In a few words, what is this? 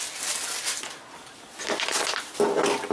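plastic packaging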